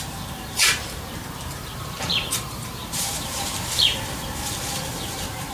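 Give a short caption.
Masking tape being pulled off the roll and pressed down, with plastic masking film crinkling. There are short rasping stretches and a few sharp snaps.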